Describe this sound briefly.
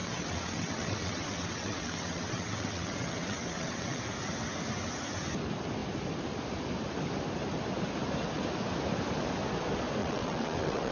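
Flash-flood torrent of muddy water rushing and churning in a steady loud roar of noise.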